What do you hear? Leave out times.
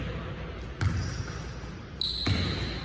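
Basketball bouncing on a hardwood gym floor.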